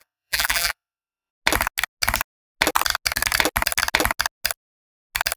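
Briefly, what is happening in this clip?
Computer keyboard typing: quick runs of keystrokes in bursts, separated by short gaps of dead silence.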